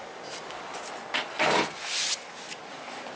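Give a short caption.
A fine-toothed flush-cut handsaw cutting off the wooden wedge and handle end flush with the top of an axe head, in quick, even back-and-forth strokes with two short breaks.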